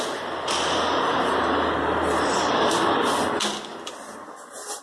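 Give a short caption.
Bags of activated-carbon filter media being handled and set down in a plastic barrel filter.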